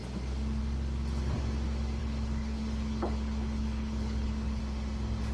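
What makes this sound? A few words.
motor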